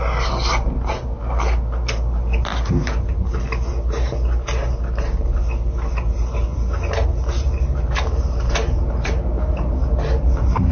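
Close-up eating sounds: a person chewing food, with irregular clicks and taps of wooden chopsticks and a plastic spoon against a plastic container, over a steady low hum.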